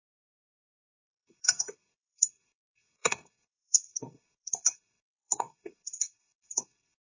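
A string of about a dozen short, irregularly spaced clicks and knocks, heard over a video call, with dead silence between them.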